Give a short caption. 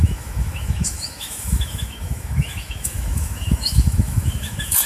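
Wind rumbling on the microphone in gusts.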